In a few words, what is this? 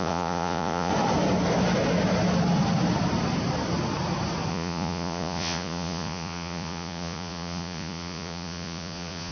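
vehicle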